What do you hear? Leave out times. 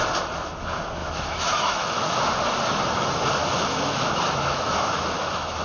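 Tracked excavator with a demolition shear tearing and crushing corrugated sheet-metal roofing.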